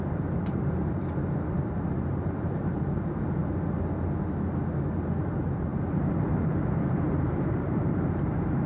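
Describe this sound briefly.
Inside the cabin of a Boeing 737-800: the steady noise of its CFM56 jet engines and the airflow.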